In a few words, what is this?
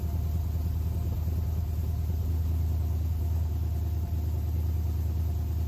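car engine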